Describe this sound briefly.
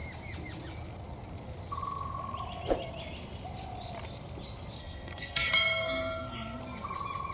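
Steady high-pitched trilling of crickets or similar insects.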